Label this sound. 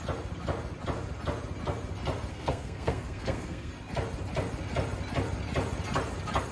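mesh welding machine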